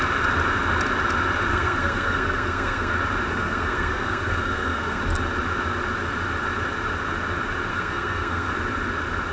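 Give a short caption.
BMW E36 M3 straight-six exhaust heard at the tailpipes.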